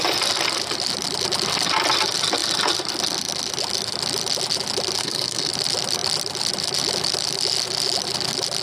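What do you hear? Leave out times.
Steady high-pitched drone of insects from the bush, over a low steady engine hum.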